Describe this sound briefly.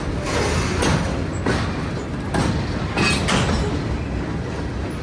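Freight cars (covered hoppers and tank cars) rolling past over the grade crossing, with a steady rumble and irregular wheel clacks and bangs over the rail joints and crossing.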